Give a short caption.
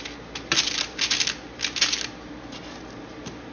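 A metal slotted spatula scraping and clicking against parchment-lined metal baking sheets as baked tempeh pieces are flipped and slid about.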